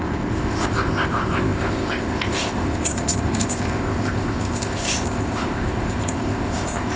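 Two small dogs play-fighting, with scuffling and faint dog noises, and their collar tags jingling in short clusters about two and a half and four and a half seconds in, over a steady low hum.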